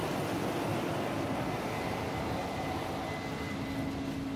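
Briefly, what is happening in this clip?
Case IH 8230 combine harvester running under load while harvesting corn: a loud, steady machine noise of engine and threshing.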